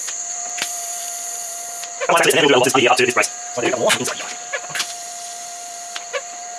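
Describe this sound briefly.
MIG welder tack-welding steel frame tubing.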